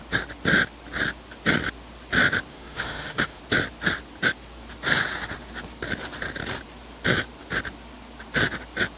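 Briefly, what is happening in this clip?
Fountain pen nib scratching across lined paper as Korean letters are handwritten.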